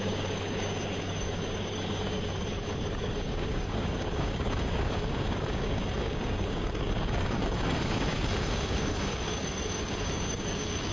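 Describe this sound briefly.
Helicopter running in flight, heard from aboard.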